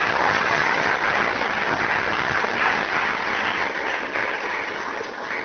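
Audience applauding, tapering off near the end.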